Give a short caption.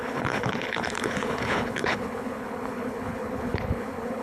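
A honeybee swarm in flight, a steady buzzing hum of many bees, from a swarm still in the air before it clusters around its queen.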